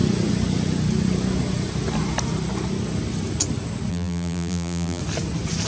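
A steady low engine hum, with a couple of faint clicks.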